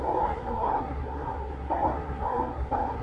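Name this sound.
sea lion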